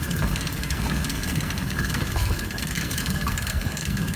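An engine running steadily, a low even hum with a faint steady whine above it, and a few light clicks over the top.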